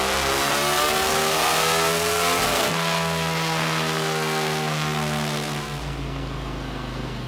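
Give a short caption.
KTM Super Duke 1290 R's 1301 cc V-twin with a full titanium Akrapovič exhaust on a rolling-road dynamometer, doing a full-throttle power run.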